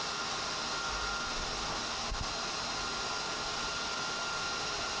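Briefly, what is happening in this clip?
Steady mechanical hum with a thin high whine, and steel parts clinking and scraping on a steel welding table.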